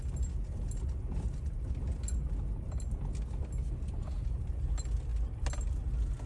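Road noise inside a moving car: a steady low rumble of engine and tyres, with a few light clicks and ticks scattered through it.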